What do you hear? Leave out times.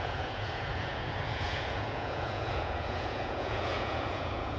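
Boeing 737-800's CFM56 jet engines at high power on the takeoff roll.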